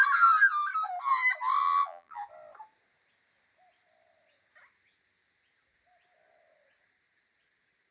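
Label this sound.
magpie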